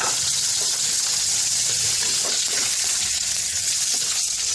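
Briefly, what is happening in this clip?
Raw chicken pieces sizzling in hot oil and onion in a metal pot as they start to fry. A metal spoon scrapes and knocks against the pot a few times as they are stirred.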